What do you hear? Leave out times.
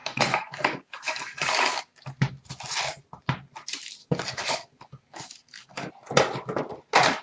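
Cardboard hobby box of trading cards being opened: the lid and inner flaps scraping and tapping, and the wrapped card packs rustling and knocking as they are lifted out and stacked, in a string of irregular short rustles.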